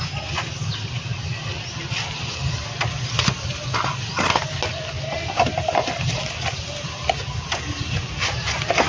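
Plastic distributor cap being handled and fitted onto the distributor: scattered light clicks and knocks, with two sharper snaps about four and a half and five and a half seconds in, over a low steady hum.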